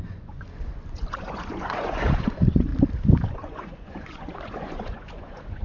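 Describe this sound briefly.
Kayak paddle strokes.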